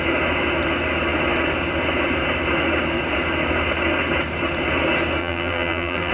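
Steady static hiss of HF band noise from a ham transceiver's speaker on the 40-metre band, heard in a gap between stations' transmissions. It has a low hum underneath, and its top end is cut off sharply by the receiver's sideband filter.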